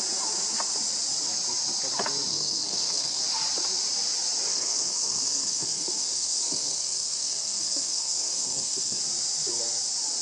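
Steady, high-pitched drone of an insect chorus, with a few faint short clicks beneath it.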